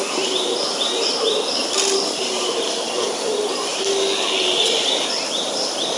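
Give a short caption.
Woodland birds calling.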